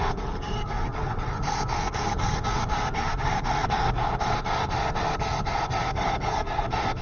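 P-SB7 spirit box sweeping the FM/AM radio bands: radio static chopped into rapid, even bursts, about five a second.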